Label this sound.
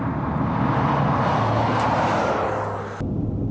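car engine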